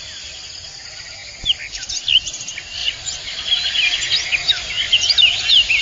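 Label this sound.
birds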